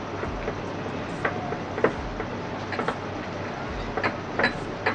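Metal spoon stirring and scraping thick semolina and gram flour batter in a glass bowl, with irregular clicks as it knocks against the glass. A steady low hiss runs underneath.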